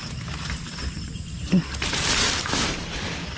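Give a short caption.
Leaves and stems rustling and brushing as someone pushes through dense undergrowth, in bursts.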